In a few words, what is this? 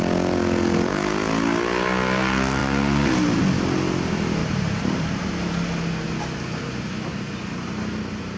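truck engine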